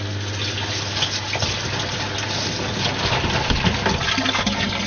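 Small twin-tub washing machine running with a steady low hum while water pours out through its drain hose into a plastic barrel; the flow shows the ice in the drain line has been cleared.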